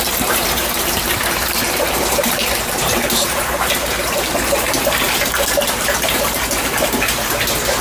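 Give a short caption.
Water trickling and dripping in an aquaponics system, a faint continuous splashing of many small irregular drips, over a low steady hum.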